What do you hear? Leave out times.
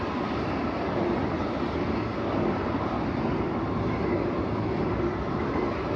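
Intermodal freight train of pocket and container wagons passing at speed: a steady noise of wheels running on the rails.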